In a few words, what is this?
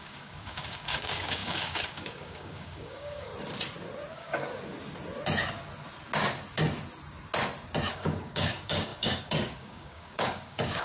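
spatula on wok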